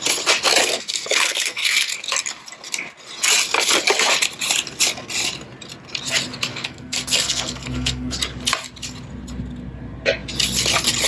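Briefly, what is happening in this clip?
Printed paper car being folded and creased by hand along its glue tabs.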